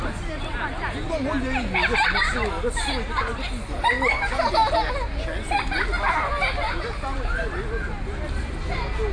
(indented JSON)
{
  "title": "People's Square park, Huangpu District - walking in the park",
  "date": "2013-11-23 16:53:00",
  "description": "walking in the park, Toward the exit of the park, Binaural recording, Zoom H6+ Soundman OKM II",
  "latitude": "31.23",
  "longitude": "121.47",
  "altitude": "11",
  "timezone": "Asia/Shanghai"
}